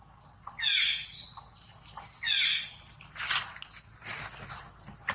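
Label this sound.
monkey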